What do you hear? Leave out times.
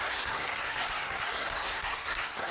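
Audience applauding.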